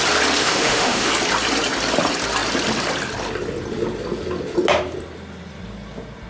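Toilet flushing: a sudden rush of water that runs loud for about three and a half seconds and then dies away, churning the dish soap in the bowl into foam. A single sharp click sounds about four and a half seconds in.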